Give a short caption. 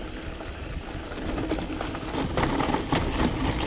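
Canyon Spectral AL 6.0 full-suspension mountain bike ridden downhill over rocky, dusty trail, heard from the rider's chest: tyres crunching over gravel and rock, with the chain and frame rattling over bumps and wind rumbling on the microphone.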